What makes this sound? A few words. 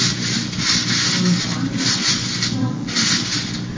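trampoline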